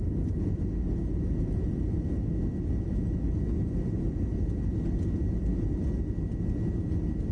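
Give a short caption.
Jet airliner cabin noise in the climb after takeoff: the engines and rushing air make a loud, steady, deep roar.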